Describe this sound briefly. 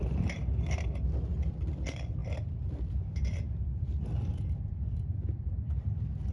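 Fire hose being handled and folded on a concrete floor.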